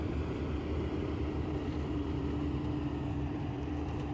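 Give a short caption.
Tracked rice combine harvester running as it cuts paddy: a steady diesel engine drone mixed with machinery noise.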